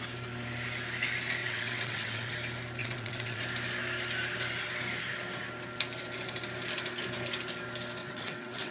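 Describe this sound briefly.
Chain-drive garage door opener running as it opens the door: a steady motor hum with the chain rattling along the rail, starting suddenly.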